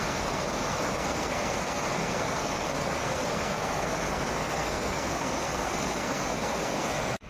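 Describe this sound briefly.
Heavy rain pouring down, a steady even rush of noise.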